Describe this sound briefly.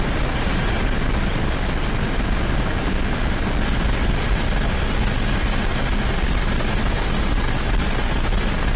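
Helicopter rotor and turbine noise heard from aboard the helicopter: a constant, unchanging rushing drone with a low hum and a thin, steady high whine.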